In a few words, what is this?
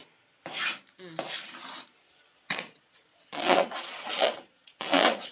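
spoon scraping pan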